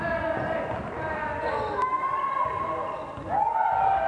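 A basketball being dribbled on a sports-hall floor, with players' voices calling out in the hall.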